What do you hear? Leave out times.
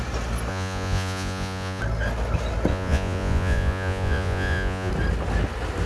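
Bulldozer's diesel engine running steadily under load, with a few sharp knocks along the way.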